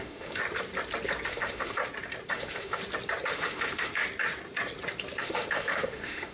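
Wire whisk beating instant vanilla pudding and milk in a plastic mixing bowl: a quick, uneven run of light clicks and scrapes as the tines strike the bowl. The pudding is starting to thicken.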